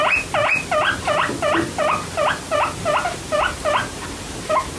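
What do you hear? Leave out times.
Guinea pig whistling (wheeking).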